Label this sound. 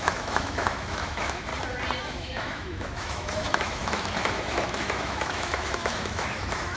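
applause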